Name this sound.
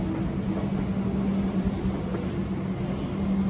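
train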